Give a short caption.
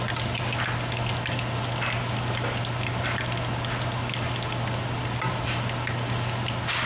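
Tomato and fish-sauce sauce sizzling and crackling in a pan on the stove, with irregular pops, as a wooden spatula stirs and breaks up the tomatoes. A steady low hum sits underneath.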